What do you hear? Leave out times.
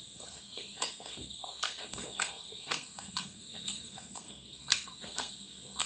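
Close-up eating sounds of a man eating rice and fried fish by hand: chewing and lip-smacking, with fingers mixing rice and fish on the plate, heard as a string of irregular wet clicks and smacks.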